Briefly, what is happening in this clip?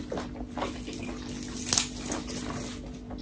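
A person chewing a mouthful of green papaya salad and raw leafy greens, close to the microphone.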